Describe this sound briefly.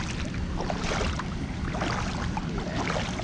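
Irregular splashing of water as a hooked redfish thrashes at the surface while it is reeled toward the bank, over a low rumble of wind on the microphone.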